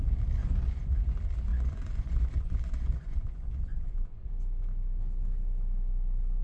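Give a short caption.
City bus heard from on board: engine and road noise while rolling.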